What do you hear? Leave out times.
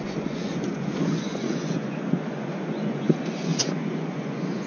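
Wind buffeting the microphone as a steady, gusting low rumble.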